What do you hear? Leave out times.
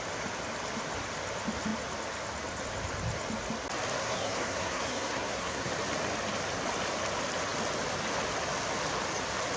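Shallow river running over stones.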